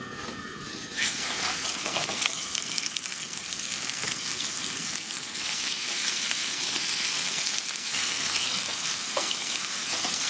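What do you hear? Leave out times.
Thin seasoned steaks sizzling in hot oil in a stainless steel frying pan.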